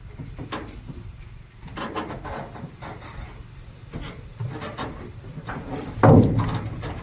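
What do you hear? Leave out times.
Wooden knocks, scrapes and creaks from a wooden boat and a bamboo-and-log frame being stepped on and handled.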